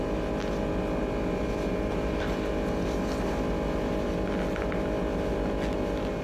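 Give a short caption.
A steady machine hum made of several held tones that never change.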